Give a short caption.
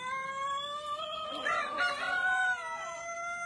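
Roosters crowing.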